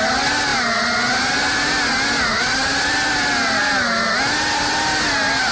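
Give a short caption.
GEPRC CineLog 35 cinewhoop quadcopter's motors and ducted propellers buzzing loudly, the pitch rising and falling continually with the throttle.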